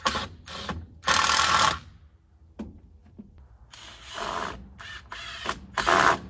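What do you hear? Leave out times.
Cordless drill driving screws through a 2x4 into a log post, in a series of short runs.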